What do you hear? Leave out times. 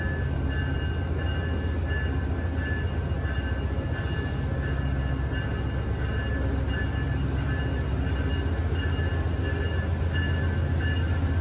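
GE P42DC diesel locomotive's V16 engine running as it pulls slowly along the platform.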